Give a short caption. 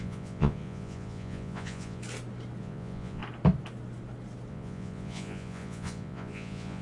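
Light clicks and knocks of a clear plastic card case and trading cards being handled on a table.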